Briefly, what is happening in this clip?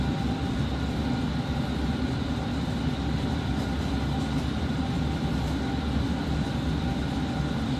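Steady low rumble and hum with a few faint steady whining tones above it, unchanging throughout.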